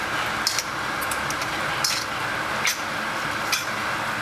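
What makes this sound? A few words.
frying pan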